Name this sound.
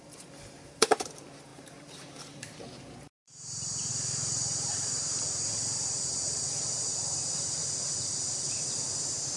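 insects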